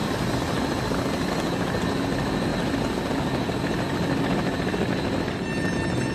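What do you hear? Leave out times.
Passenger train running on the rails, a steady, even rumble heard from inside the coach.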